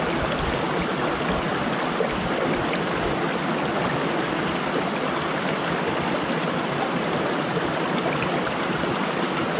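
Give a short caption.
Shallow rocky stream flowing among boulders: a steady, soft rush and trickle of water.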